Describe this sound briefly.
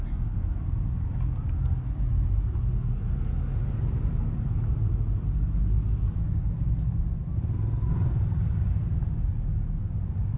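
Street traffic: cars driving past on a paved street, with a heavy low rumble throughout.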